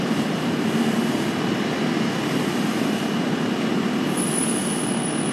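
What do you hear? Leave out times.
Steady machine hum with a thin, high, constant whine, unchanging throughout, with a few faint high rustles now and then.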